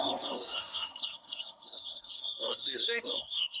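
Caged towa-towa finches singing in competition, a continuous run of quick whistled notes that slide up and down. Voices murmur underneath in the first second, and a voice speaks briefly near the end.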